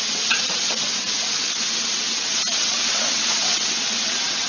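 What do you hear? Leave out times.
Skewered squid sizzling on a hot flat-top griddle as flames flare over it: a steady hiss with a few faint crackles.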